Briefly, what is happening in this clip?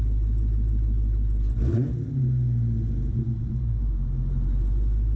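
2020 Dodge Challenger 392's 6.4-litre HEMI V8 on its factory exhaust, idling steadily.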